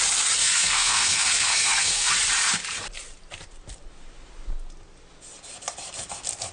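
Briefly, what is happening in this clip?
Kitchen tap running into a stainless steel sink while a tautog is rinsed and scrubbed with a brush under the stream.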